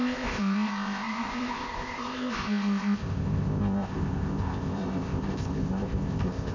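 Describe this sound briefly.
Subaru rally car's engine heard from inside the cabin, revving hard under full acceleration. Its pitch climbs through one gear after another, and each rise is cut off sharply at the upshift.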